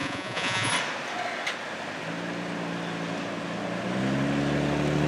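A road vehicle's engine running, growing louder from about halfway through and beginning to rise in pitch at the end as it pulls away, over a faint wash of noise with a brief hiss half a second in.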